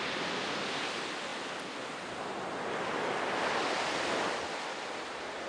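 Ocean surf breaking and washing on a sandy beach: a steady rush of waves that swells and eases, building again near the end.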